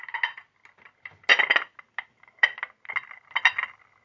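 Dishes and table decorations being moved and set down on a laid table, clinking against one another in several short clusters, loudest about one and a half seconds in and again near the end.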